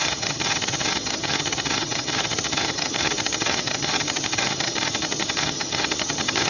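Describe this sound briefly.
3D galvo CO2 laser engraving machine marking the surface of tempered glass: a steady hissing noise with fine rapid crackle and a low steady hum.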